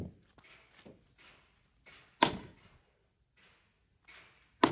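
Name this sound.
sledgehammer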